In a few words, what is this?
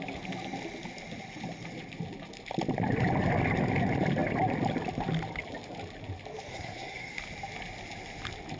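scuba bubbles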